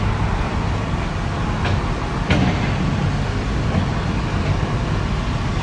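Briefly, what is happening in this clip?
Heavy diesel engine of earthmoving machinery running steadily under load, with a few short knocks and clanks now and then.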